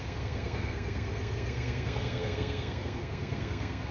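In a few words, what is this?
crow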